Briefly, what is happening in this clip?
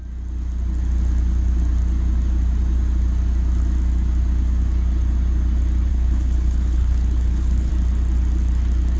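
Solaris Urbino 12 city bus engine idling, heard from inside the passenger cabin as a steady low drone.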